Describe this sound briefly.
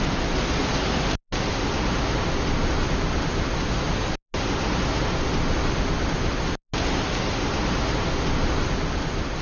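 Loud, steady roar of rushing water at the Rat River Dam, broken by four brief silent dropouts.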